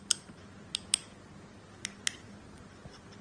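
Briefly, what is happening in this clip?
Small push-buttons on an e-bike display's handlebar button pad clicking as the battery voltage setting is stepped through.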